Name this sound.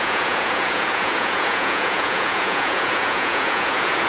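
rain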